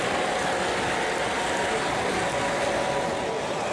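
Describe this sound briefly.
O-gauge three-rail model train running past close up: the locomotive's and cars' wheels clatter steadily over the track, with a faint steady motor hum.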